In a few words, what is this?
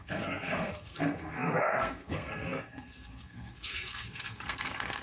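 animal, paper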